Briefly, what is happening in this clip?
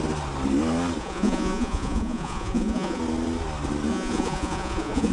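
Rieju MR 300 Pro's single-cylinder two-stroke engine revving up and down over and over as the throttle is worked.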